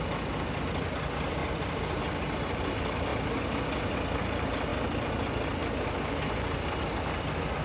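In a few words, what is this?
truck engine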